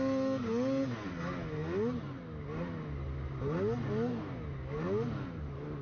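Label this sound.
snowmobile engine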